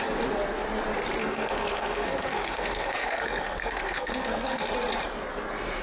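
Small electric motor drive of an Arduino-controlled model warehouse cart running in a fast, even clatter as it moves an object to its storage box; it starts about a second in and stops a little after five seconds.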